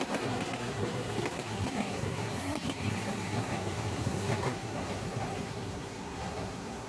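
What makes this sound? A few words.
train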